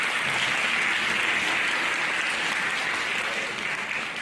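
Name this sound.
applause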